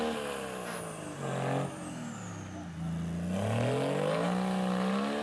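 Competition off-road 4x4's engine revving hard under load as it climbs a mud slope. The revs surge, sag through the middle, then climb again and hold high.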